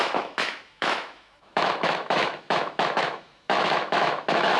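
Chinese firecrackers going off in quick, irregular bangs, with a short lull about a second in and a dense, almost unbroken rattle near the end.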